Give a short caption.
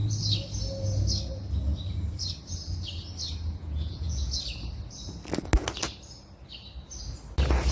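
Small birds chirping and twittering continuously over a low steady rumble of outdoor background noise.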